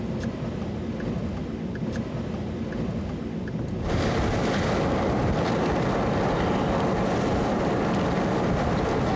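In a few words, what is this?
wind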